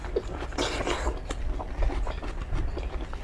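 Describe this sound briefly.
Close-miked mouth sounds of a person chewing a mouthful of spicy hotpot food: irregular wet smacks and small clicks.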